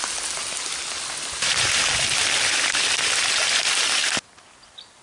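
Rain falling: a steady hiss of drops that grows louder after about a second and a half, with scattered sharp drop hits, one standing out about two and a half seconds in. It cuts off abruptly near the end.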